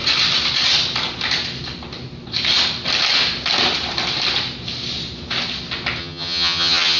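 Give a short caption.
Sheets of paper being handled, leafed through and turned over, rustling in irregular bursts.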